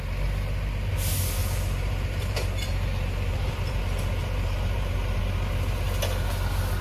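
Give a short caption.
Scania heavy-haul truck's diesel engine running steadily at low speed as it drags a loaded low-bed trailer around a tight bend, its note shifting a few times.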